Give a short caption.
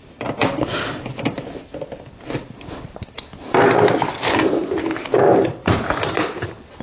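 Clicks, knocks and handling noises of an Instant Pot's parts being fitted and screwed back together.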